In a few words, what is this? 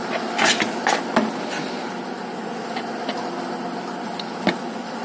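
plastic tub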